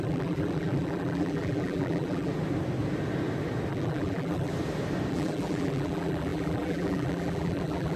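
Two-colour, two-head rotogravure plastic printing machine running steadily, a continuous mechanical drone with a low hum.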